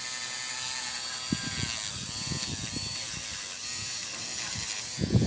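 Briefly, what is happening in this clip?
Electric nail drill with a sanding band whining as it files a soft gel nail tip, its pitch dipping several times as it bears on the nail.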